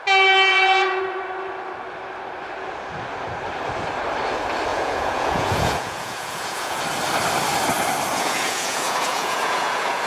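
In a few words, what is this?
diesel locomotive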